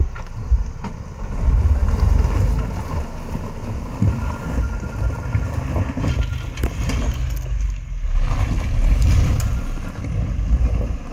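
Tata Nexon driving slowly over a rough, broken road: a low, uneven rumble with occasional short knocks.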